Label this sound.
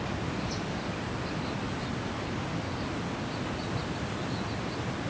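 ambience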